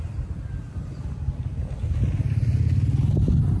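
Motor scooter engine coming closer and passing near by, the low rumble growing louder over the last two seconds.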